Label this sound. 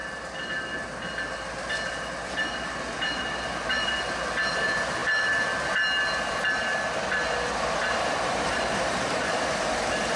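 diesel locomotive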